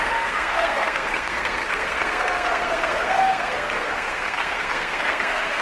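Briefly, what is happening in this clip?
Concert hall audience applauding steadily, with scattered shouts and cheers through the clapping.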